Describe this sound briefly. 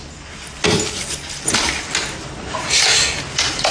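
Scattered sharp clicks and knocks of objects being handled.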